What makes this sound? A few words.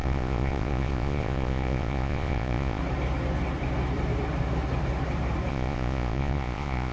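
diesel locomotive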